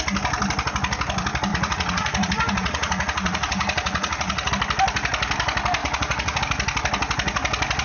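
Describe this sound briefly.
Two Eicher 242 tractors' single-cylinder diesel engines running hard under full load in a tractor tug-of-war, with a steady, rapid thudding beat.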